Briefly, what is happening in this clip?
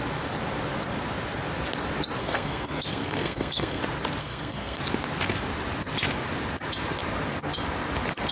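Two-week-old European goldfinch fledgling giving food-begging calls while it is hand-fed: a rapid run of short, high, downward-sliding chirps, coming singly and in quick clusters of two or three.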